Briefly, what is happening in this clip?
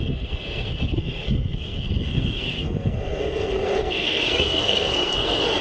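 Electric drive of a 1:16 scale Taigen RC tank whining as its plastic tracks grind over loose dirt, the whine stopping and starting as the tank moves in spurts.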